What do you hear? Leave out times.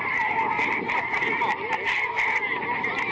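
Many birds calling over one another in a dense, continuous chatter of short wavy calls, with sharp clicks scattered through it.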